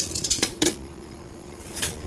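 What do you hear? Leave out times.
Stainless steel tongs clinking and scraping against a ceramic plate and the oven's wire rack as the plate is drawn out, a scatter of sharp clinks over a steady low hum.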